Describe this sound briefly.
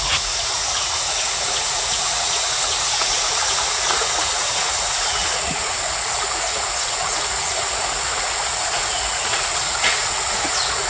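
Stream water running steadily, with insects trilling continuously in the background.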